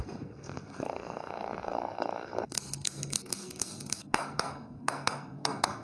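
A series of sharp, irregular taps, several a second, from a mallet striking a wooden-handled chiropractic adjusting tool held against the lower back. They are preceded by about a second and a half of low buzzing.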